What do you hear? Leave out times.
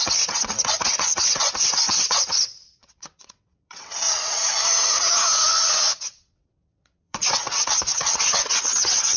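Fingernails scraping down a chalkboard: a high-pitched, grating screech.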